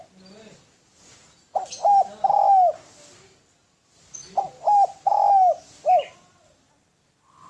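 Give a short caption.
Spotted dove (derkuku) cooing.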